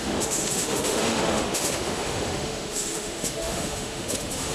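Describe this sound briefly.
CNC wire bending and punching machine running as it forms metal trash-can support rods.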